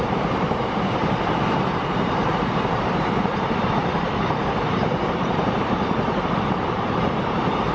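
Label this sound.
freight train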